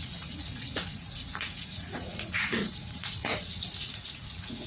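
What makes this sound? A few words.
frying food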